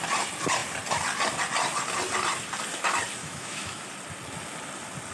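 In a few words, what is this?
stirring pan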